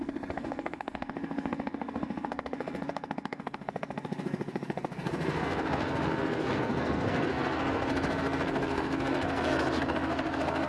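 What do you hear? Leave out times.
Helicopter rotor chop and engine running.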